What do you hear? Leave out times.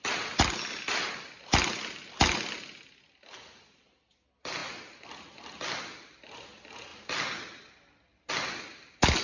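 Gunshots from a Smith & Wesson 929 Jerry Miculek 9mm revolver. They come in a long, uneven string of single shots and quick pairs, each a sharp crack with a fading echo, with brief pauses between groups.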